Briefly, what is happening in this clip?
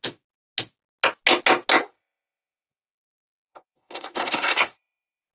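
Small neodymium magnetic balls clicking as strips of them snap onto a larger magnet-ball build: single sharp clicks and quick runs of clicks, with three longer stretches of dense clattering.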